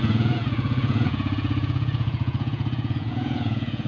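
Honda CG125 single-cylinder four-stroke motorcycle engine running with an even, rapid beat as the bike pulls away and rides off, loudest in the first second or so. Freshly tuned and fitted with a new sprocket and chain set, it runs without any abnormal noise; it had been making noises when shifting gears.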